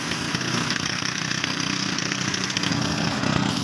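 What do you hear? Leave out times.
An engine running steadily, with the hiss of compressed air from a gravity-feed paint spray gun over it.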